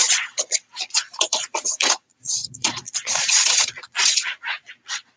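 Clear plastic wrapping crinkling and tearing in quick, irregular crackles as it is pulled open by hand.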